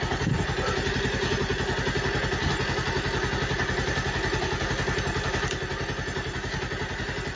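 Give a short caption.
Kawasaki Rouser 180's air-cooled single-cylinder four-stroke engine idling steadily just after a start, with its alternator charging the battery.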